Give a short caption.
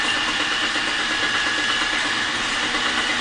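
JR East 701 series 5500-subseries electric train running, its traction-motor whine climbing slowly in pitch as the train gathers speed, over steady wheel and rail noise.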